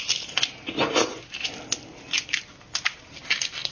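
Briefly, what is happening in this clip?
Close-miked eating of raw red prawns: many small clicks and crackles as the shells are peeled by hand, with wet sucking and slurping as the heads are sucked out.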